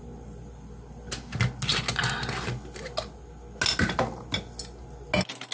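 Glass spice jars with plastic lids clinking and knocking against each other as they are handled in a plastic washbasin of soapy water, in scattered clusters of clicks with a brief watery sound about two seconds in. The loudest single click comes near the end.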